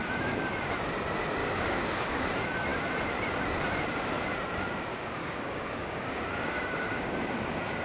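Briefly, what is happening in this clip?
Paramotor engine and propeller running in flight under heavy wind noise on the microphone. A thin whine from the engine steps up and down in pitch as the throttle changes.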